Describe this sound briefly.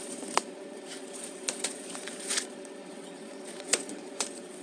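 Kukri machete chopping woody weed stems.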